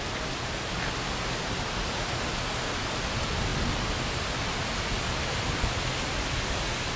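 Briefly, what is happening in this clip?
Steady rush of water pouring down a hydroelectric dam's concrete spillway, with wind buffeting the microphone.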